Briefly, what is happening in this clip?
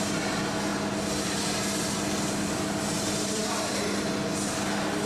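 Steady machine hum and hiss holding a few constant low tones.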